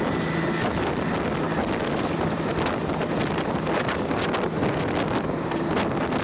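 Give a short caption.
Loud, steady wind rushing over the microphone from riding in the open back of a moving cattle truck, over a low drone of the truck's engine and tyres.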